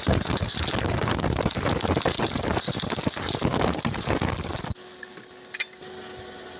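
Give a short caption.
Shielded metal arc (stick) welding with E6013 electrodes at about 130 amps.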